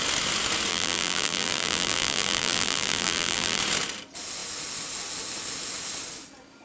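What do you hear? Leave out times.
A Lego Technic plastic gear train spun by an electric motor, its gears whirring and clattering.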